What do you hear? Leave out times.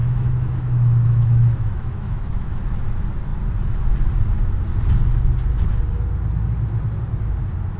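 Solaris Urbino 18 IV articulated bus's Euro 6 diesel engine running while the bus is under way, heard from inside the passenger cabin as a low drone with road noise.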